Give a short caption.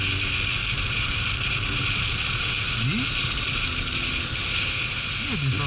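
Kawasaki ZRX1200 inline-four motorcycle engine under way with wind noise on the microphone.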